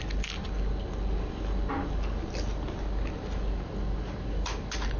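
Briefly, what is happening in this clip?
Crisp fried pani puri (fuchka) shells cracking as they are poked open and bitten, with chewing in between.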